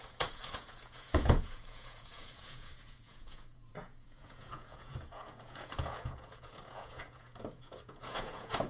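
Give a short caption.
Plastic wrapping crinkling and tearing as a cardboard trading-card box is unwrapped and opened and the foil packs inside are handled, in irregular rustles and taps.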